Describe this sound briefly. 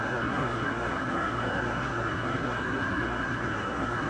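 LG 6,000 BTU air conditioner running with its compressor on: a steady, unchanging hum and whir with a thin high tone above it.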